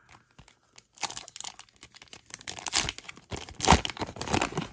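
Pokémon card booster pack wrapper being torn open and crinkled, a run of crackling tears starting about a second in.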